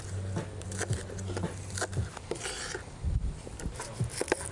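Kitchen knife chopping spring onions on a bamboo cutting board: a run of irregular knocks as the blade strikes the board.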